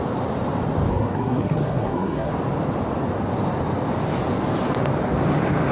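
Steady, low outdoor background noise with no clear source. A few faint, thin high chirps and a single sharp click about four and a half seconds in.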